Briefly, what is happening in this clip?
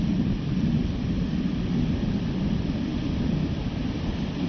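Strong wind buffeting the microphone as a steady, uneven low rumble, with heavy surf breaking on the beach under it.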